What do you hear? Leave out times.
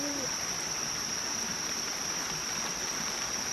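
Steady, high-pitched insect chorus of the tropical forest, one unbroken drone over a constant hiss.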